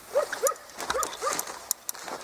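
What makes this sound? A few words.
dog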